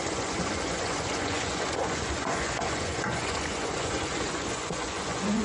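Minced-meat and vegetable tomato sauce simmering in a frying pan: a steady sizzle with a few short pops in the middle seconds.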